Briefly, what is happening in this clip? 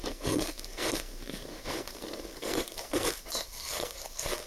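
Biting and chewing matcha-powdered ice: dense, rapid crunching, bite after bite without a pause.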